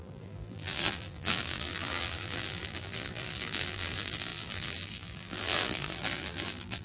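Clear plastic cereal bag crinkling as it is handled, with chocolate puffed-rice cereal pouring from it onto a plate. The rustling starts about a second in, with louder bursts early and again near the end.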